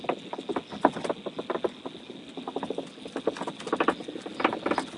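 Dry-erase marker writing on a whiteboard: faint, quick, irregular taps and scratches as the letters are stroked out.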